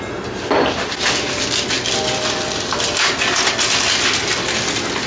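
A single sharp knock about a second in, then a run of crisp paper rustling and crinkling as a small paper label is handled and peeled.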